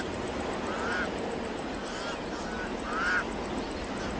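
Pied crows calling: a series of short, harsh, nasal caws, one right at the start and then several more spaced roughly a second apart, the clearest a little over three seconds in.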